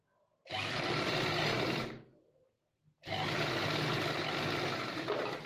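Chauhan straight-stitch sewing machine running in short runs while stitching cotton fabric: one run just ending at the start, another from about half a second in lasting about a second and a half, and a longer one from about three and a half seconds in lasting about two seconds, each starting and stopping abruptly.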